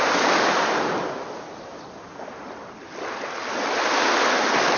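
Sea surf: two waves wash in one after the other, each rising and falling away over about two seconds, the second starting about halfway through.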